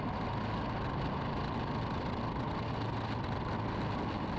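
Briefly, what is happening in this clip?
Racing kart's small engine running steadily, heard from onboard the kart.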